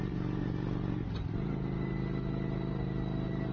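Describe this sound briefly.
Cruiser motorcycle engine running at a steady cruising speed on the road.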